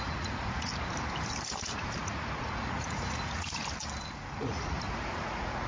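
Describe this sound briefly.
Water sloshing and splashing in a bucket as a catfish thrashes while it is grabbed and lifted out by hand, in two short bursts.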